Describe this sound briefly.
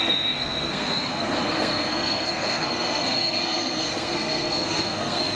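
Airbus A330-300 jet airliner's engines running at high power as it departs, with a loud engine noise and a high fan whine that rises and falls in pitch.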